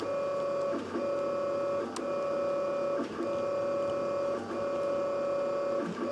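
3D printer's stepper motors whining with a steady pitched tone as the print head lays down the first outline, broken by short dips about every one to one and a half seconds as the head changes direction. A single sharp click about two seconds in.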